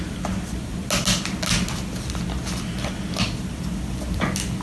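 A few sharp plastic clicks and rustles as a small plastic hose is pushed onto the spout of a plastic electrolyte bottle: a quick cluster a little over a second in, and another single click about three and a half seconds in.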